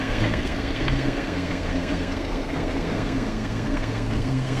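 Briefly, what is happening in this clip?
Mountain bike rolling fast down a leaf-covered dirt trail: steady tyre noise and wind rumble on the helmet microphone, with small clicks and rattles from the bike over roots and rocks.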